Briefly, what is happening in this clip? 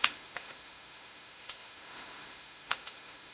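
About a dozen sharp clicks and light taps at irregular intervals against a quiet background.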